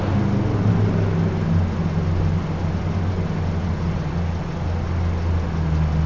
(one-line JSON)
{"title": "Lady's Island Drive, Beaufort, SC, USA - Supermarket Parking Lot", "date": "2021-12-26 17:45:00", "description": "The parking lot of a Publix supermarket. Most of the sounds heard are traffic-related, although there are some other sounds as well.", "latitude": "32.41", "longitude": "-80.65", "altitude": "14", "timezone": "America/New_York"}